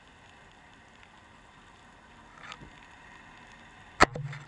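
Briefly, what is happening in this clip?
Underwater camera housing being hauled up from the bottom.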